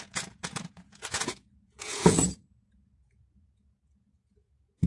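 Metal screws, bolts and washers clinking against a PVC pipe container, several sharp clicks, then a half-second rattling rush as they spill out onto the table about two seconds in. A single click near the end.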